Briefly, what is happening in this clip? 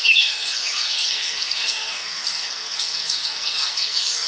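Forest ambience.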